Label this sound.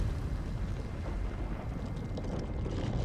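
rumble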